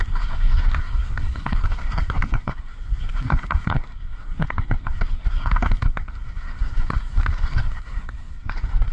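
Mountain bike clattering fast over rocky, rooty singletrack: a dense, irregular run of sharp knocks and rattles from tyres, chain and frame striking rocks. Wind buffets the microphone underneath with a steady low rumble.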